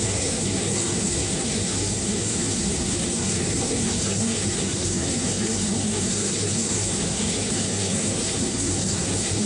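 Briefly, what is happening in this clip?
Water trickling steadily out of a twin-tub washing machine's drain hose onto a tiled floor over a steady low hum: the machine leaks through its drain, which the owner suspects is a drain valve held open by dirt.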